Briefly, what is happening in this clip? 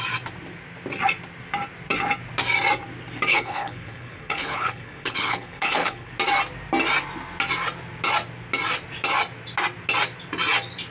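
Metal spoon scraping along a wok, pushing sautéed cabbage, carrots and meat over the rim into a pot.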